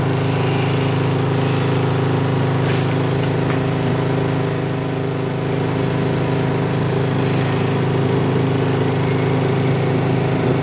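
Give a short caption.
Microwave-oven transformer humming steadily under load while its high voltage burns a Lichtenberg fractal into a wooden board. A few brief crackles come from the arc and flame burning along the wood.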